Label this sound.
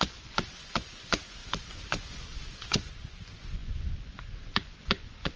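wood chopping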